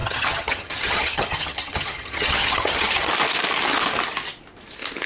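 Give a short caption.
Brown kraft paper crinkling and rustling as it is handled and wrapped around a potted plant. It comes in three stretches.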